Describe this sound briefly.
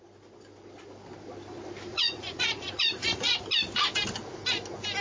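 Caged finches calling.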